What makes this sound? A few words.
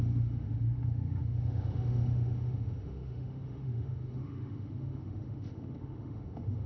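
vehicle engine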